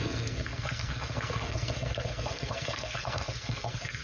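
Stout pouring from a can onto chunks of beef in a slow-cooker pot: a faint, steady trickle.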